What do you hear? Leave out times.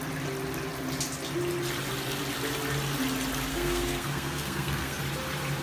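Water running from a tap into a plastic baby bathtub as it fills: a steady, even rush of water.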